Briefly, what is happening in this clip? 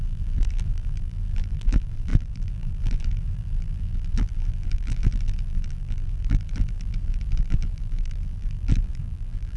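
Wind rushing over an action camera's microphone during a fast downhill bicycle ride, with irregular rattles and knocks from the bike jolting over cobblestones.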